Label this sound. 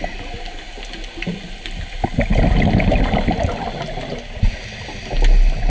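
scuba bubbles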